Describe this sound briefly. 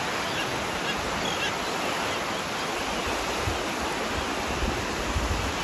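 Small ocean waves washing steadily over shallow surf at the shoreline, with wind buffeting the microphone now and then in low gusts.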